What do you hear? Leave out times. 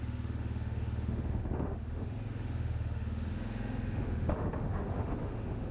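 ATV engine running steadily while the machine moves along.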